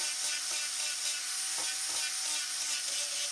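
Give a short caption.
Angle grinder running with an abrasive disc, sanding and shaping a knife's wooden handle. Its steady motor whine wavers with the pressure over a constant grinding hiss.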